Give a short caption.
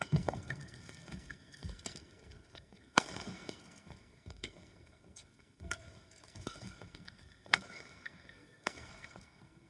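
Badminton rally.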